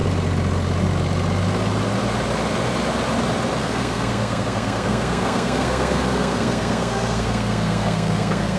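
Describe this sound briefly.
CAT 302.4D mini excavator's diesel engine running steadily while its hydraulics swing and tilt the tiltrotator bucket and work the dozer blade, the engine note shifting in pitch several times as the load changes.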